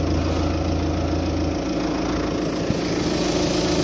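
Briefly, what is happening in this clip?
Car engine idling steadily with the exhaust tailpipe stopped up by a rag, forcing exhaust gas out through the seams of an aftermarket backbox silencer, which leak at front and back.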